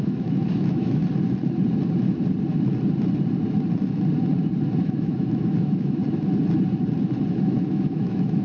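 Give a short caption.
Boeing 767-300's jet engines heard from inside the cabin over the wing: a steady hum while taxiing.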